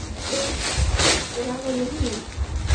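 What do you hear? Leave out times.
Clear plastic garment bags crinkling and rustling as packs of wrapped trousers are handled and opened, with several sharper crackles. Faint voices in the background.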